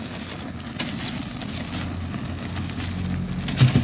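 A low engine hum, swelling louder about three seconds in, with a brief loud bump near the end.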